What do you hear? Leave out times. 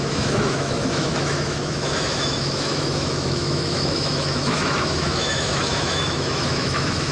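SANY SY225 excavator's diesel engine running steadily under load, with rock clattering now and then as its bucket digs stone and tips it into a dump truck's bed.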